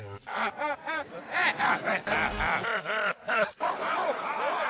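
A man's ape-like grunts played backwards: a quick run of short, rising-and-falling vocal grunts, each snippet cut off abruptly where the clips are spliced together.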